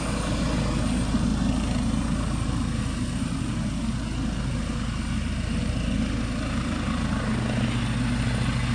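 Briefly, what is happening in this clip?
Eurocopter EC135 T2+ helicopter hovering low.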